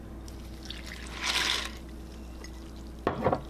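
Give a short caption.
Milk and other liquids poured from glass jars into a pan of dry elbow macaroni, shredded cheese and seasonings: three short pours, with sharp clinks of glass jars and a spoon against the pan between them.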